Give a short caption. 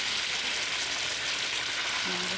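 A splash of water sizzling in a hot pot of fried fish and fried potatoes, added so the food doesn't burn on the bottom.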